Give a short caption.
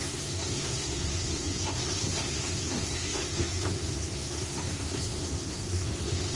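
Minced beef sizzling in hot oil with chopped garlic in a nonstick wok, stirred and broken up with a plastic slotted spatula that scrapes against the pan.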